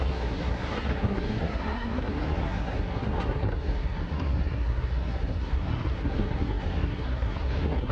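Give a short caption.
Airbus A330's twin General Electric CF6 turbofans at takeoff thrust on the takeoff roll.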